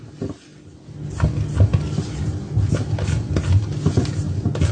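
A spatula folding cake batter in a stainless steel bowl, with soft scraping and small taps against the bowl's side starting about a second in.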